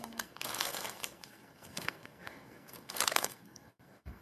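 Paper bag being handled, crinkling and rustling in short bursts, loudest about three seconds in.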